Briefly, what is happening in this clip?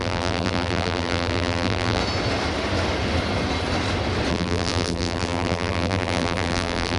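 Freight train of gas tank wagons rolling past, a steady loud rumble of steel wheels on the rails.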